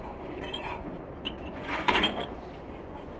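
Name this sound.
glasses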